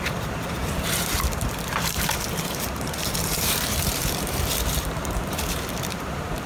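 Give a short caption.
Clear plastic packaging crinkling and rustling as a pair of combination pliers is taken out of its cardboard box and unwrapped.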